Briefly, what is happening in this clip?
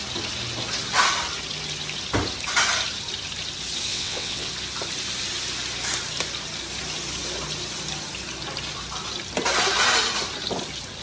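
Oil sizzling steadily in several woks of bánh xèo (Vietnamese crispy crepes) frying in deep oil.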